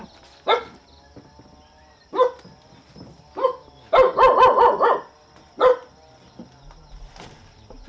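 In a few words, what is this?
dog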